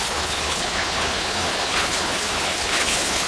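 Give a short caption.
Climbing rope being hauled in hand over hand by its recovery line, swishing and rustling through the hands over steady outdoor noise.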